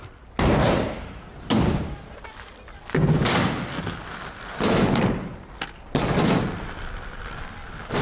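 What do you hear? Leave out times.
Inline skate wheels rolling and striking rough concrete in a series of pushes and landings.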